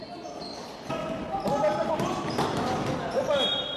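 Live basketball game sound in an echoing sports hall: the ball bouncing on the hardwood floor among players' calls and shouts, getting louder about a second in.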